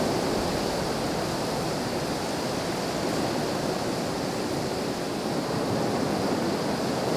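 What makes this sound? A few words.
ocean waves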